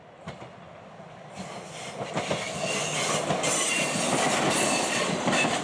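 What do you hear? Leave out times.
SA134 diesel railbus passing close by.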